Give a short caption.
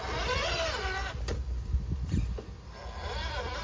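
Traxxas TRX-4 RC crawler's electric motor and gear drivetrain whining under load, its pitch wavering up and down with the throttle as it crawls over rocks.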